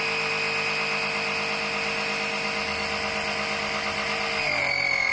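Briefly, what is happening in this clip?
A 12-volt electric oil extractor pump switches on and runs with a steady motor whine while it sucks engine oil out of the car.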